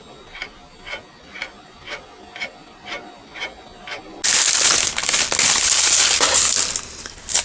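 Thin clear plastic bag crinkling loudly as it is pulled open and off a doll, starting suddenly about four and a half seconds in. Before that there is only a faint, even ticking, about two ticks a second.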